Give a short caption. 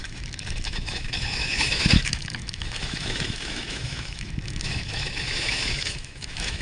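Skis scraping and hissing through loud, noisy powder snow in a run of turns.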